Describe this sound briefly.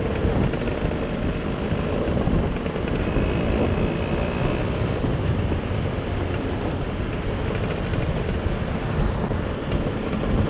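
Motor scooter engine running on the move, with wind rushing over the microphone; the engine note rises and falls several times.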